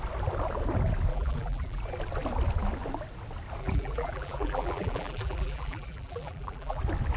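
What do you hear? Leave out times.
River water swishing and sloshing around a wading angler with a low rumble underneath.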